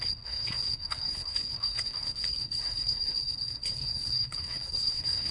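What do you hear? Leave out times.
Insects, likely crickets, trilling in a steady, continuous high-pitched chorus.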